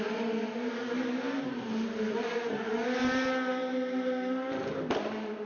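Peugeot 208 rally car's four-cylinder engine running at high revs under hard acceleration, the note dipping briefly and then climbing again, with one sharp crack about two-thirds of the way through.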